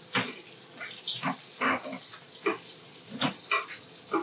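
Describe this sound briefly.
Butter sizzling and spitting in a frying pan under a brill fillet, a steady hiss full of sharp crackles, as the hot butter is spooned over the fish.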